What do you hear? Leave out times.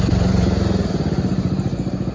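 Low rumble of road traffic.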